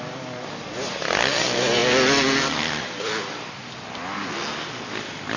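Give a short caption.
Big-bike class motocross dirt bikes racing past on a dirt track, their engines revving up and dropping back over and over as they ride the course and jumps. The sound swells and fades several times as the bikes come by one after another.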